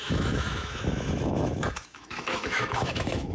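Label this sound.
craft knife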